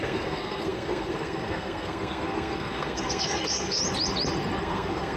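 A bird sings a quick run of five or six high, falling notes about three seconds in, over the faint steady rumble of a distant approaching electric freight train.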